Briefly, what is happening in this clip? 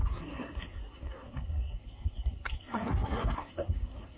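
A canoe being paddled quietly across calm water: soft paddle strokes and water swishing, with a few light knocks and intermittent low rumbles.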